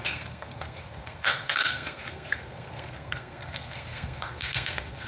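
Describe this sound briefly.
Cut-open oil filter's metal-capped element handled in gloved hands: quiet rubbing.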